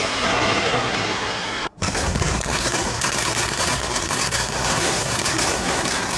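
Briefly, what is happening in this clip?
Buildings collapsing in explosive demolitions: a long, loud rumble of falling structure and debris.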